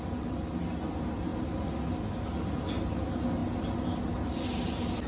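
Steady low rumble of a busy street-food area's background noise, with a brief hiss about four and a half seconds in.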